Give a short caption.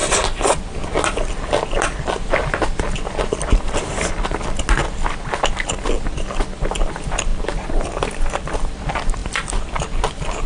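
Close-miked chewing of a mouthful of tuna kimchi fried rice.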